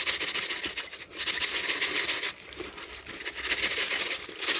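A bristle brush scrubbing a wet, soapy backpack in rapid back-and-forth strokes. The scrubbing comes in several runs with brief breaks, one about a second in and a longer one near the middle.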